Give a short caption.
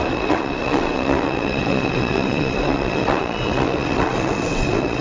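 A 2 train of R142 subway cars rolling into an underground station and slowing to a stop.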